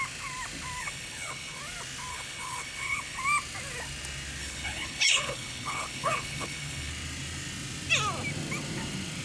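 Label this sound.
puppy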